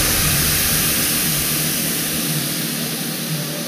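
A steady, even hiss that starts abruptly just after the start and slowly fades a little.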